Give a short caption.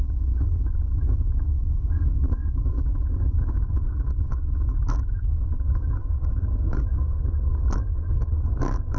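2011 Giant Trance X0 full-suspension mountain bike riding down a rough, rocky trail.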